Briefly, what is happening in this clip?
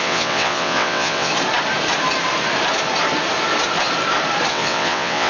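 Packaging-line machinery running: a steady mechanical clatter and hiss from conveyors and handling mechanisms, with many small ticks throughout.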